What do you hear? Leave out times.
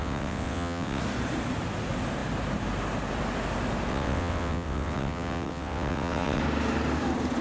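Busy city street traffic: cars and buses running and passing in a steady wash of road noise, with a low engine hum underneath and a few brief high squeaks.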